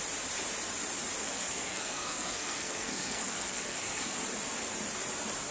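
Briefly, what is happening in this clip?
Steady rushing hiss from a tropical greenhouse's climate equipment, its ventilation fans and humidity misters, with a strong high-pitched hiss over an even rush.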